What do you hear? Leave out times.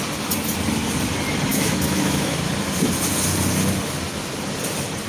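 Steady background noise like distant traffic, with a few light knocks as small round bulbs are picked up and set into a wire rack.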